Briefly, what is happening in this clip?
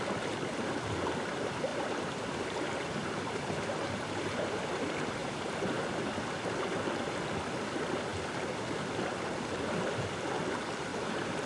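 Stream water flowing steadily.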